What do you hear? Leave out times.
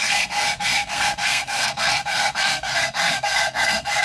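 Steel card scraper being pushed and pulled over a new wooden hammer handle, shaving it to shape.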